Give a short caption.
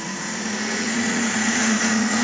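Snowmobile engine running as the machine comes along the trail.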